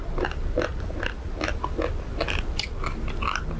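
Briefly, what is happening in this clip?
Close-up chewing of a mouthful of raw, uncooked basmati rice: dense, rapid crunching and cracking of the dry grains between the teeth, going on without a break.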